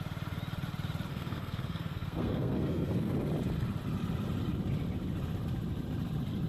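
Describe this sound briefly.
Motorcycle engine running while riding along a rough road, with wind on the microphone.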